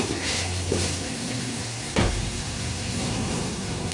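A few light clicks and knocks of a spoon and bowls being handled while spices go into raw chicken, with a sharper knock and dull thump about two seconds in, over a faint steady low hum.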